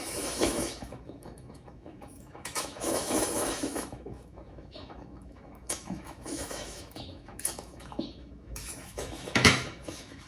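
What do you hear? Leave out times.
A person eating instant ramen noodles.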